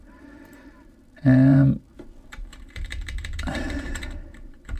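Computer keyboard and mouse clicking, a quick run of light clicks from about halfway in, as a Reflect command is confirmed in drawing software. A brief voiced sound, like a short hum, comes about one and a half seconds in.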